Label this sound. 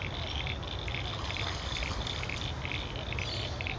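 animal chirping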